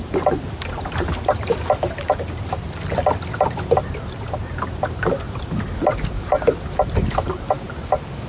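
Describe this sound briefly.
Small waves lapping against a fishing boat's hull, giving irregular light slaps and knocks over a low steady rumble of wind and water.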